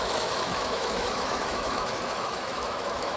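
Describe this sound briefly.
G gauge model train running along garden railway track, a steady running noise.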